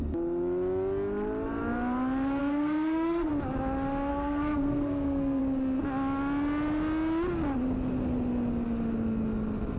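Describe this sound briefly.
Kawasaki Z800's inline-four engine, heard from the saddle while riding.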